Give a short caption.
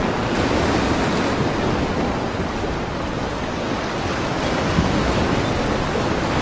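Steady rushing wash of water and wind noise with slow swells in loudness.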